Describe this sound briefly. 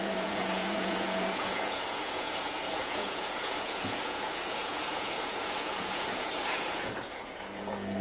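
Front-loading washing machine running through a wash, with a steady hum over the swish of the tumbling drum.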